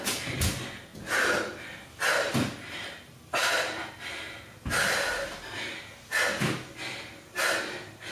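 A woman breathing hard from exertion, with sharp exhalations about every second and a half. A few dull thuds, the loudest near the end, are the dumbbells knocking on the floor mat.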